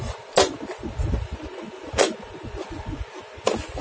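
Three sharp clicks about a second and a half apart from a plastic RCA VHS-C camcorder being handled, with faint low handling noise between them.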